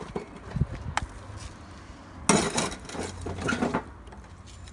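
Lit charcoal briquettes clinking and scraping against a ceramic plate and the metal barbecue as they are picked up and moved. A few light clinks come first, then a louder scraping rattle about two and a half seconds in and a shorter one about a second later.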